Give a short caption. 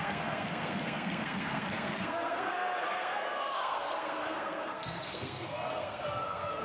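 Futsal match in a reverberant sports hall.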